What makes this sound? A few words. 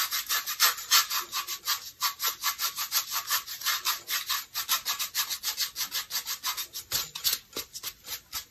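paintbrush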